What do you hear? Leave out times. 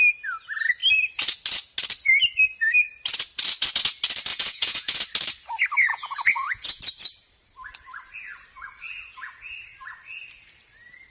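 White-rumped shama singing: varied whistled phrases broken by runs of rapid, harsh chattering.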